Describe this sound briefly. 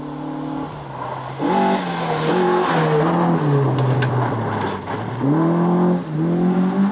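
Rally car engines revving hard in two separate passes, a short lull between them. In each the pitch climbs and drops again and again as the driver shifts gears and lifts off.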